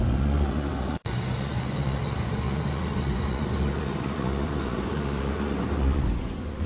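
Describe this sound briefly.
Komatsu D31P crawler bulldozer's diesel engine running loud and steady under load.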